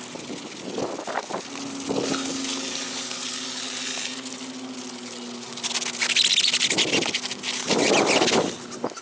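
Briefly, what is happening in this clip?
Water from a garden hose splashing and running over a car wheel while it is scrubbed by hand with a soapy cloth.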